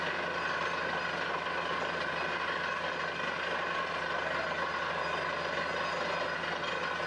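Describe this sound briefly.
Truck-mounted borewell drilling rig running steadily as it drills, its engine note constant, with a hiss of water and mud being blown up out of the borehole around the drill pipe.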